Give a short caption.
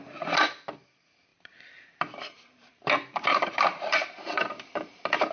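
Two wooden shotgun forend stocks being handled, knocking and rubbing against each other and the window frame in two bouts of clattering and scraping, with a short pause between.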